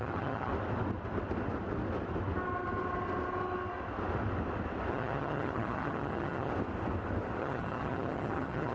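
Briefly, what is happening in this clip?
Passenger train hauled by a BB25500 electric locomotive running at speed, heard from an open carriage window: a steady rumble of wheels on rail with wind.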